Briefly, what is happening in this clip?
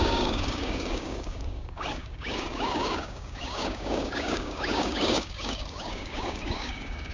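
Traxxas Rustler 4x4 RC truck's electric motor whining, its pitch rising and falling over and over as it accelerates and backs off on the throttle, with several louder surges.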